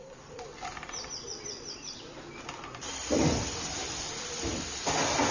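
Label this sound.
knife chopping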